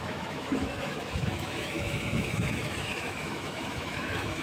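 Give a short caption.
Steady background hiss and hum with no clear source.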